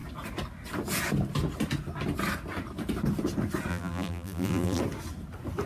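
A big dog play-wrestling: panting and scuffling, with scattered knocks and bumps.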